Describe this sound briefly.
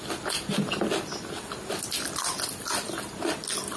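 Close-up mouth sounds of a person eating rice and chicken liver curry by hand: chewing with small clicks and smacks.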